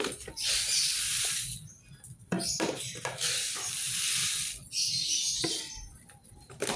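Loose birdseed being scooped and poured in plastic bowls and containers: several hissing, rattling runs of small grains, each a second or two long, with light plastic clicks between them.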